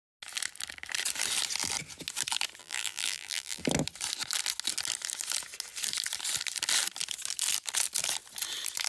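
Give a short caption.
Plastic wrapper of a basketball trading-card cello pack being torn open and crinkled by hand.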